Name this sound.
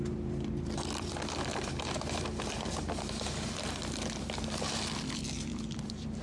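crackling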